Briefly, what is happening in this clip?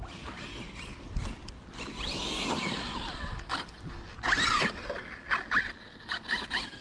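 Electric RC car driving in short bursts of throttle, its motor whine rising and falling again and again, with frequent sharp knocks and clicks.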